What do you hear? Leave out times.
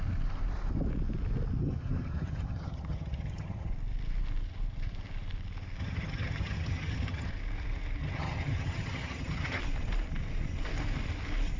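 Wind buffeting the camera microphone over the rumble of a YT Capra AL Comp enduro mountain bike's tyres on a dry, loose dirt trail during a fast descent.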